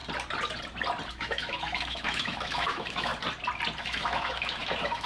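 A hand swishing and stirring paper pulp in water inside a deckle box, breaking up clumps of fibre: a continuous run of small irregular splashes and sloshes.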